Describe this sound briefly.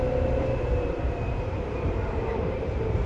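Inside a Seibu 2000 series electric train's motor car, running rumble with traction motor and gear whine falling steadily in pitch as the train slows.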